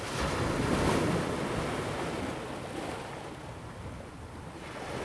觀海路一段, Xinwu Dist., Taoyuan City - sound of the waves
in the beach, Seawater high tide time, sound of the waves
Zoom H2n MS+XY